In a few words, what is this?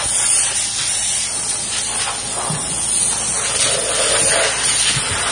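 steam cleaner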